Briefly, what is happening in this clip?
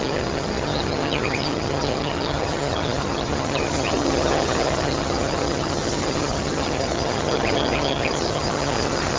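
Open-field ambience: a steady rush of wind with scattered short bird chirps and a faint continuous high trill.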